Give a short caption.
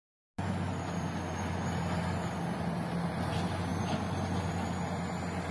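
Large crawler bulldozer's diesel engine running steadily with a low drone as the machine works.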